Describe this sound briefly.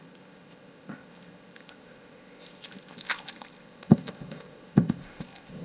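Water splashing and sloshing against a kayak's side as a hooked tracajá (yellow-spotted river turtle) thrashes at the surface and a hand grabs at it. There are a few sharp splashes.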